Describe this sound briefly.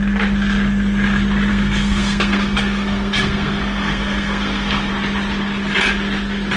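Small 16mm-scale model locomotive running on its track, giving a steady hum, with a few sharp clicks along the way.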